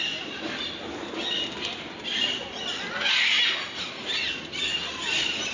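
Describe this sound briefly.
Caged parrots calling: a chorus of short, shrill chirps and squawks.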